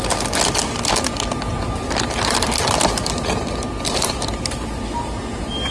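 Plastic candy bags crinkling as they are handled on a shop shelf, in a run of short crackles over roughly the first four seconds.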